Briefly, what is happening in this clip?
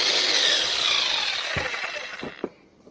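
Keyang KH-50H electric demolition hammer test-run in three short bursts just after a new bearing and oil seal were fitted. The motor whines while running and spins down with a falling whine after the first two bursts, with clicks of handling in between.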